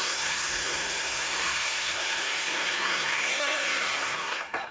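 DeWalt DCS391 20V cordless 6-1/2-inch circular saw starting up and cutting through a wooden board, its motor pitch sagging as the blade bites into the wood. It winds down about four and a half seconds in, once the cut is through.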